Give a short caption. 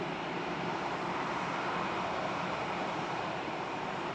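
Jet airliner engines running loud and steady, a dense rushing noise with a faint low hum underneath.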